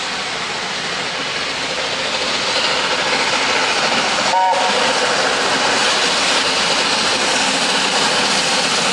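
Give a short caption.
LNER A4-class three-cylinder 4-6-2 steam locomotive No.4464 "Bittern" approaching and running through at speed with its train.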